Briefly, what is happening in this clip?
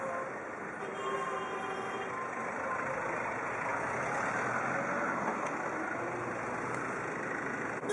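Dense city street traffic heard from a moving bicycle in slow rush-hour traffic.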